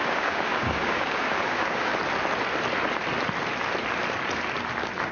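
Studio audience applauding steadily, tailing off slightly near the end.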